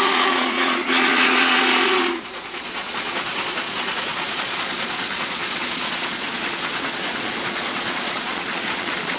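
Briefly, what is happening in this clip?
Steam locomotive passing at speed with a steady rush and hiss of steam.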